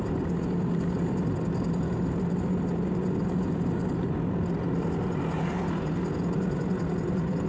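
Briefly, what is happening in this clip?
Car driving along a road: steady engine and tyre noise with a constant low hum.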